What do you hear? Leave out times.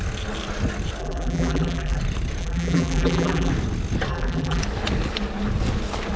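Mountain bike riding down a dirt trail: wind buffeting the microphone over rumbling tyre noise on dirt and rock.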